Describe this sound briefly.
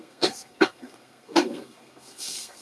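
A large hanging quilt and its stand being shifted: a series of about six sharp clicks and knocks.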